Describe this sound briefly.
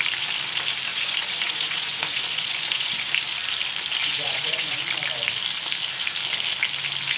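Marinated prawns deep-frying in hot oil in a wok, with a steady dense crackle and sizzle. A perforated metal spatula stirs through them, knocking faintly on the pan a few times.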